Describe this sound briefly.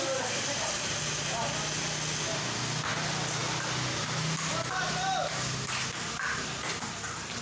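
Table tennis rally: the ball clicking sharply off the rackets and the table in quick back-and-forth strokes, repeated through several points. Voices talk in the background, over a steady low hum.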